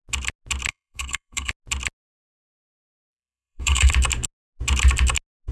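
Computer keyboard keystrokes: single key clicks about three a second, a pause of over a second, then three quick runs of typing as a word is typed out.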